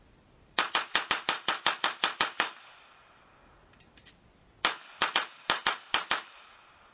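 Glock 19 9mm pistol fired rapidly in a timed drill: about a dozen shots in quick succession, a pause of about two seconds with a few faint clicks, then about eight more shots.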